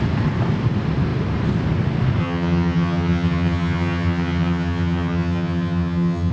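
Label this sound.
traffic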